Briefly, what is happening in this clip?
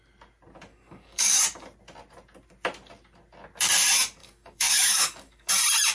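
A screwdriver working a tight screw on the ground bar of a new electrical panel.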